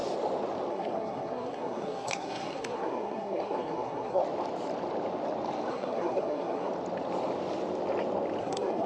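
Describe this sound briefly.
Choppy water lapping and gurgling steadily against the hull of a Hobie Lynx pedal kayak.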